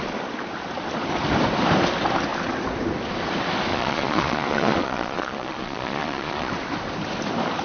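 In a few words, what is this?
wind and waves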